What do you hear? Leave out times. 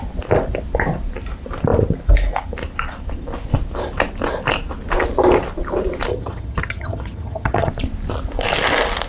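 Bites into flaky mini puff pastries, the crisp layers crackling and crunching, with chewing between bites.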